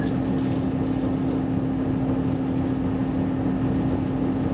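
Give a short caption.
Running noise inside a KiHa 127 series diesel railcar at a steady pace: a constant hum of the diesel engine and wheels on the rails, with one strong steady tone that holds the same pitch throughout.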